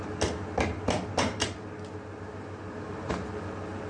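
Steel plates and utensils clinking and knocking as chapatis are laid out: five quick clacks in a little over a second, then one more about three seconds in, over a steady low hum.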